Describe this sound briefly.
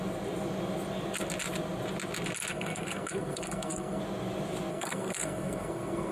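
Small plastic Lego-compatible bricks clicking and snapping together as plates are pressed on by hand. The clicks come one at a time or in quick clusters, over a steady low hum.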